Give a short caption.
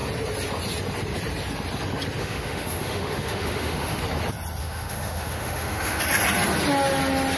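Passenger train coaches rolling past at speed, a steady rumble and clatter of wheels on the rails.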